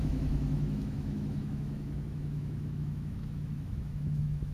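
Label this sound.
engine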